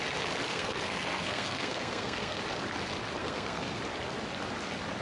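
Small, thin waterfall spilling over a rock ledge and splashing onto wet ground and a shallow pool below: a steady splashing hiss, loudest near the start and easing slightly toward the end.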